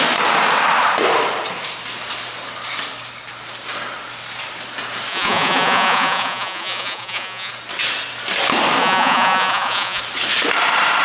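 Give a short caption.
Steel plate armour clanging and rattling as two armoured fighters spar.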